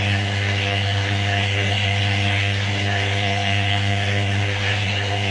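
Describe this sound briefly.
Hoover DynamicNext washing machine on a spin cycle: a steady motor hum with a thin, even whine.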